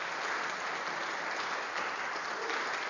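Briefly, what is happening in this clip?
Audience applauding.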